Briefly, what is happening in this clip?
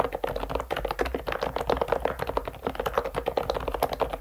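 Typing on an FL-ESPORTS OG-series retro mechanical keyboard with a plastic case.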